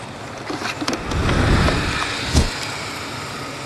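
A motor vehicle's rumble swelling up and easing off again over about two seconds, with a single sharp knock near its loudest point.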